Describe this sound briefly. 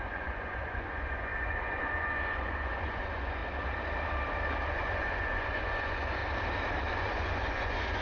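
Container freight train hauled by an EH500 electric locomotive approaching and passing close by, growing steadily louder. A few steady high tones grow stronger as the locomotive nears.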